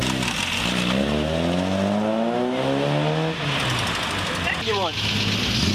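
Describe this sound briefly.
Classic car engines pulling away one after another, among them a jeep and a Triumph TR7. Each engine revs up and changes gear, its pitch rising and dropping repeatedly.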